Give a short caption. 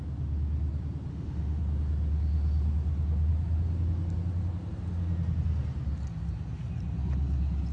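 1997 Camaro Z28's LT1 small-block V8 running on open headers: a loud, deep exhaust rumble as the car drives off.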